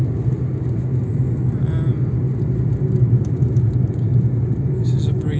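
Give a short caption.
Steady low rumble of a car driving along a road, engine and tyre noise heard from inside the cabin.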